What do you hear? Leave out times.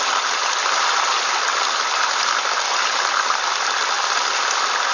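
Water in a multi-level faux-rock outdoor waterfall fountain, pouring in thin streams from its spouts and splashing into the basins below: a steady trickling and splashing.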